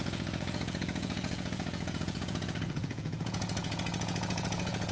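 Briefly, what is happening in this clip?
Two-wheel walking tractor with steel cage wheels tilling a flooded rice paddy, its single-cylinder diesel engine running steadily under load.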